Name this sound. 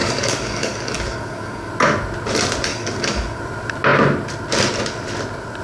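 food on tray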